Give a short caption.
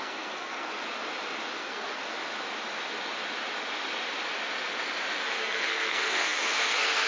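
JNR 443 series KuMoYa 443 electric inspection car rolling slowly through station pointwork.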